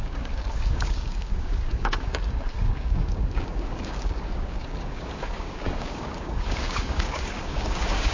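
Strong wind rumbling on the microphone, with water splashing as a crab trap is hauled up by its rope over a boat's bow; there are a few short knocks, and the dripping trap comes out of the water near the end.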